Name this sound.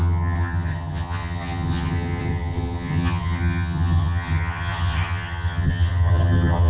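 hair clippers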